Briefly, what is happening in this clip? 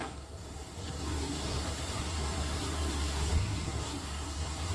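Rock clattering as a Komatsu excavator's bucket dumps it into a steel dump truck bed.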